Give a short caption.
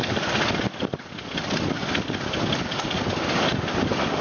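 Class 26 diesel-electric locomotive's Sulzer six-cylinder engine working ahead of a moving train, mixed with steady wheel-on-rail running noise and wind rushing past an open carriage window. A thin, steady high whistle runs above it and drifts slightly lower.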